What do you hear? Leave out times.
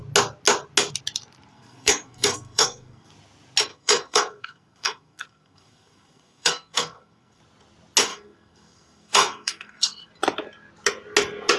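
A hammer striking an old screwdriver ground into a chisel, cutting a link out of a motorcycle drive chain.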